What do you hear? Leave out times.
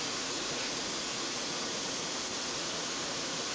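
Machine-shop background noise: a steady hiss with a low hum, broken by a handful of sharp clanks and knocks.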